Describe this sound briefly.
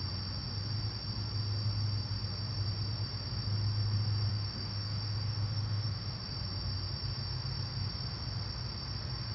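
Crickets singing in a continuous high trill over a low, uneven rumble.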